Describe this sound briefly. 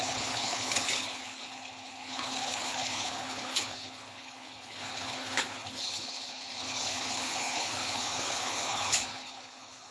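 Fish head and leafy greens sizzling in an iron wok, with a steel ladle scraping and knocking against the pan now and then. A steady mechanical hum runs underneath.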